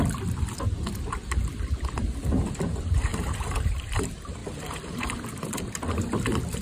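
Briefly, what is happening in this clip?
Water sloshing around people wading and shifting an aluminum boat hull in shallow water, with wind rumble on the phone microphone and occasional knocks against the hull.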